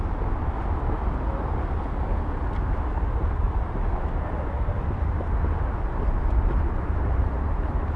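Steady city street ambience: a continuous low rumble and hiss of distant traffic, with a few faint clicks.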